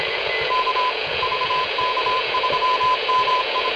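Homebrew phasing direct-conversion shortwave receiver's audio output: steady band-noise hiss, with a Morse code (CW) signal heard as a tone of about 1 kHz keyed on and off in dots and dashes, starting just under a second in.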